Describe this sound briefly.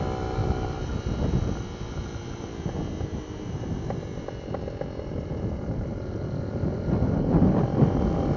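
Minibike engine running under riding, its pitch rising and falling again and again as the throttle opens and closes through the corners, with wind buffeting the microphone.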